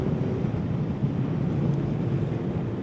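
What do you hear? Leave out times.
Wind rushing over the microphone of a moving motorcycle, with the engine running steadily underneath.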